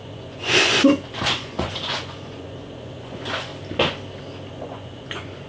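A man's breathy snort about half a second in, followed by several short breaths and small clicks.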